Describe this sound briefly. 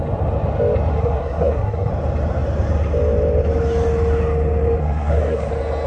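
Radio-controlled model wheel loader driving, its small electric motors and gears making a low hum with short whining tones that start and stop several times.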